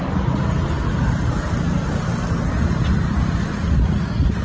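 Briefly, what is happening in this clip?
Wind buffeting the phone's microphone, a low rumbling noise that rises and falls unevenly.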